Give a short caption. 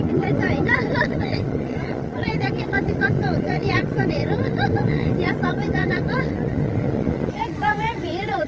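Auto-rickshaw engine running steadily.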